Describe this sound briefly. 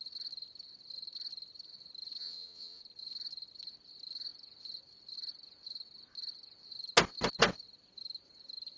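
Crickets chirping steadily in a pulsing high trill.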